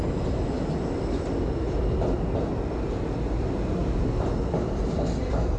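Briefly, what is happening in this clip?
A New York City subway train pulling into the station: a loud, steady rumble of steel wheels on the rails.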